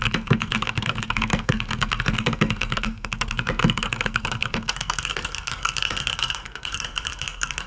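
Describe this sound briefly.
Continuous typing on a succession of mechanical keyboards.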